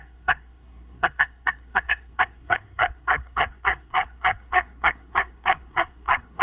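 Widow Maker turkey call worked in a long, even run of hen-turkey yelps, each a short note dropping in pitch, about four a second after a few opening notes.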